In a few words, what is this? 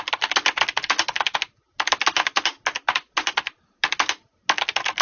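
clicking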